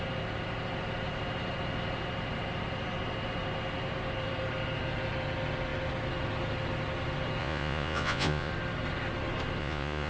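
Trail-grooming tractor's engine idling steadily, heard inside the closed cab, with a faint steady whine over the hum. A couple of short clicks near the end.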